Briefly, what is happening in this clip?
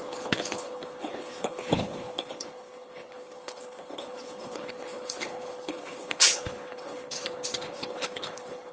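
A paper napkin rubbing oil over the nonstick plate of an electric waffle maker.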